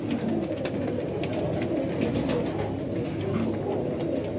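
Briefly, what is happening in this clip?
Several Indian zakh pigeons cooing together in a loft, a continuous overlapping murmur of low coos.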